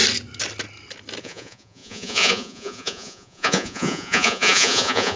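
Irregular scraping, crackling and clattering of foam and thin trim being pried and pulled loose from the bottom of a wall by hand, with a few sharp metallic clinks. The loudest tear comes right at the start, with more bursts about midway and toward the end.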